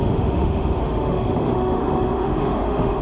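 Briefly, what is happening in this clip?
Honda CBR sport bike engine under way, heard over heavy wind rush on the camera's microphone.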